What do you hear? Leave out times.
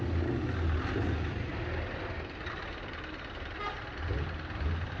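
Heavy trucks driving past one after another, their diesel engines rumbling, swelling and fading as each goes by.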